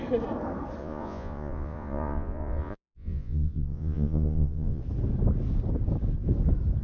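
Wind buffeting the microphone, a low rumbling noise with irregular gusty knocks. It cuts out for an instant about two and a half seconds in, then comes back a little louder.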